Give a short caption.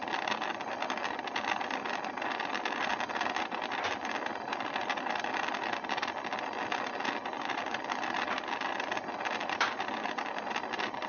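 Gas torch flame hissing steadily under a trivet, heating sifted vitreous enamel on copper until it melts.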